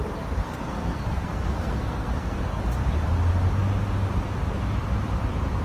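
Outdoor city ambience: a steady low rumble of distant traffic, swelling for a second or so a little past the middle.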